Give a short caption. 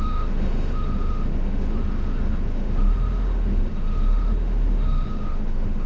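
A minibus's reversing alarm beeping at a steady, even pace while the bus backs up. It is heard from inside the cabin over the low hum of the engine.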